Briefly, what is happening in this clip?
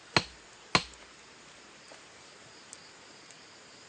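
About seven sharp wooden knocks in quick succession as a stick is struck while a forked-stick pot hanger is built.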